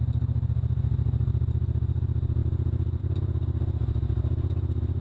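2016 Honda Pioneer 1000 side-by-side's parallel-twin engine running steadily through a GSE Performance aftermarket exhaust, a deep, rapid pulsing held at an even speed.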